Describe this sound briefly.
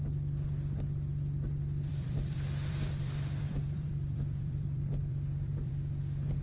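Nissan Skyline GT-R R32's twin-turbo straight-six engine, heard from inside the cabin, running at a steady pitch.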